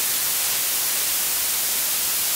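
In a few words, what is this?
static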